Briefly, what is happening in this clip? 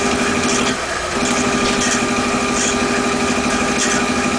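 Stepper motor of a homemade RepRap-style 3D printer driving the X-axis carriage along its rods.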